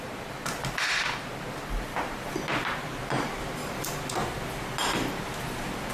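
Metal parts of a scooter's CVT transmission clinking and knocking as they are handled and pulled off the shaft: a series of separate sharp clanks and clicks at irregular spacing, the loudest about a second in.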